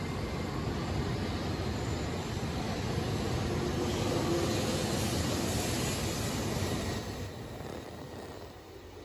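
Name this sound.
train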